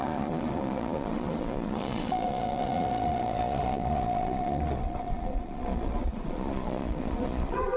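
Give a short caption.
Inside a Kita-Osaka Kyuko 9000 series subway car behind the driver's cab: a steady hiss of air-conditioning and train noise.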